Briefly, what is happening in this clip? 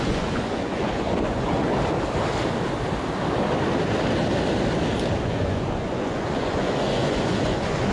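Ocean surf breaking and washing over the rocky edge of a reef in a continuous rush that swells and eases, with wind buffeting the microphone.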